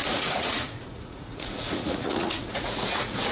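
Plastic packaging crinkling and rustling as it is handled, with irregular crackles and small clicks.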